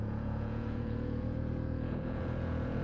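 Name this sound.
outboard motor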